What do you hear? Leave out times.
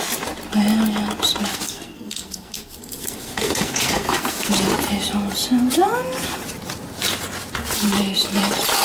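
Pencil scratching and paper shuffling.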